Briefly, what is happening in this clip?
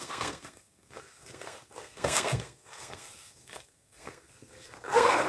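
A clear plastic mesh zip pouch being handled and unzipped: crinkling plastic and a zipper.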